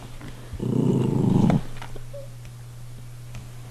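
A small dog growling once for about a second, a low, rough rumble starting about a second in.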